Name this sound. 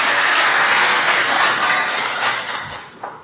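applause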